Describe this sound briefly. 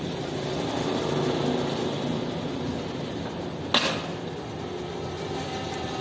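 Metal lift mechanism of a folding lift-top table worked by hand: a few light clicks.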